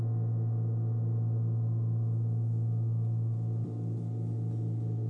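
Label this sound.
gong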